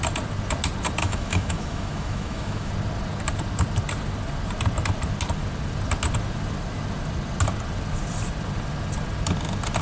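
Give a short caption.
Typing on a computer keyboard.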